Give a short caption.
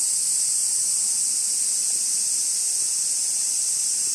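Chorus of many cicadas shrilling together in summer trees.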